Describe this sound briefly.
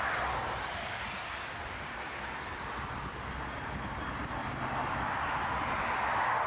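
Airbus A380's four jet engines on final approach.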